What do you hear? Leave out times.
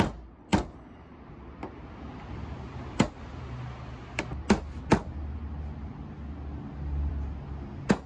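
Claw hammer driving nails into the pine boards of a wooden door.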